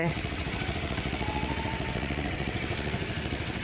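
Kawasaki Ninja 250 FI's parallel-twin engine idling steadily, with an even, rapid pulse.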